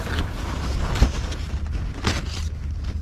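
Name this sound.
handling noise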